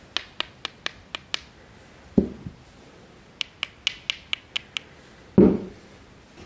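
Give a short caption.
Rock pieces handled in the hands, clicking and knocking against each other and a plastic basket: runs of quick light clicks with a few louder knocks and scraping rubs.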